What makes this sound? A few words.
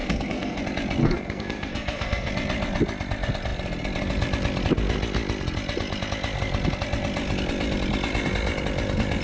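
chainsaw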